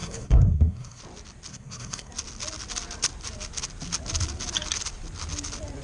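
QiYi X-Man Spark V2 7x7 speedcube being turned fast, a quick irregular run of small plastic clicks from its layers, with one dull low thump about half a second in.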